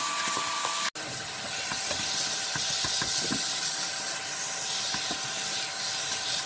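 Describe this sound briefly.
Ground meat sizzling in a nonstick frying pan.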